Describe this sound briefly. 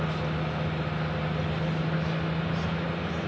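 Steady engine and road drone of a large vehicle on the move, heard from inside its cab, with a low hum throughout.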